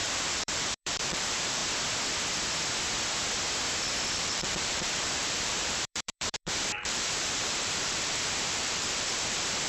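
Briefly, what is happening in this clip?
Loud, steady static hiss from a cheap mini camera's audio recording, with no other sound standing out. It cuts out abruptly to silence a few times.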